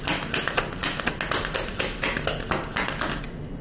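Tarot deck being shuffled by hand: a quick, even run of sharp card clicks, about five a second, that stops about three and a half seconds in.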